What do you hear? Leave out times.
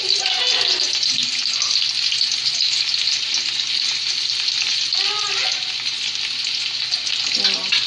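Chopped onions and tomatoes sizzling in hot oil in a wok, a steady crackling fry as they are stirred.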